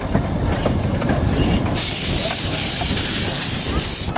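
Narrow-gauge steam locomotive passing with its train; about two seconds in, a loud hiss of released steam starts and runs for about two seconds before cutting off suddenly.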